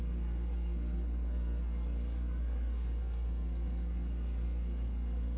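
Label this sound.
car engine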